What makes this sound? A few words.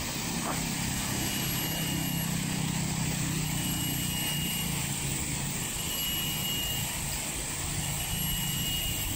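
engine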